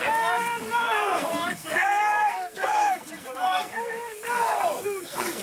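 Rugby players shouting and grunting with effort as they push in a maul, several voices in short, overlapping shouts one after another.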